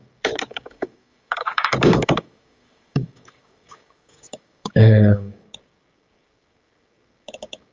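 Computer keyboard typing in short bursts of key clicks, with a few scattered single clicks later on. A brief vocal sound is heard about four and a half seconds in.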